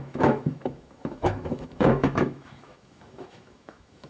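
A snorkel body knocking and bumping against a Toyota Prado 150's body panels as it is set in place, several sharp knocks in the first two and a half seconds, then only small ticks.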